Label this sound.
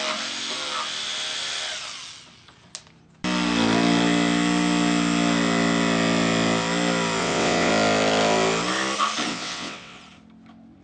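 power tool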